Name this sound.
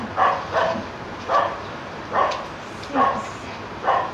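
dog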